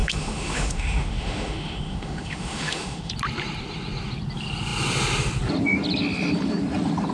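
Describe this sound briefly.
Light water splashing and a few knocks on a fishing boat as a landed largemouth bass is let back into the water.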